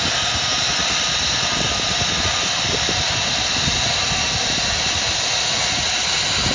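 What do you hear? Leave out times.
Zip-line trolley pulleys running along the steel cable with a steady whine that slowly falls in pitch, over a hiss of rushing air and wind buffeting the microphone.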